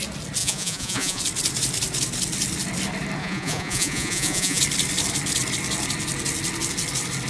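Plastic shaker jar of dry steak rub shaken over a raw steak: a rapid, fine rattle of ticks as the granules shake out and scatter onto the meat and cutting board.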